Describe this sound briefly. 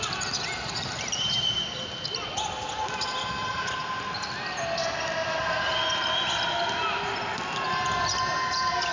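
Live basketball game court sound in an arena: the ball bouncing, sneakers squeaking on the hardwood floor and players calling out.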